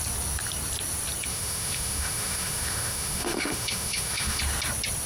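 Evening outdoor ambience: a steady high-pitched insect drone with scattered faint clicks. A brief louder rustle comes about three and a half seconds in, followed by a rapid run of about eight short chirps, roughly four a second.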